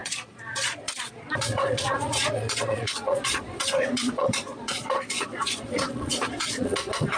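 Wooden pestle pounding salad ingredients in a large clay mortar: quick, sharp knocks several times a second.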